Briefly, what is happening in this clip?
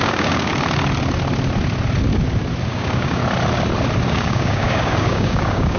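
Fairey Swordfish's Bristol Pegasus nine-cylinder radial engine running at low power while the biplane taxis on grass, a steady propeller-driven drone.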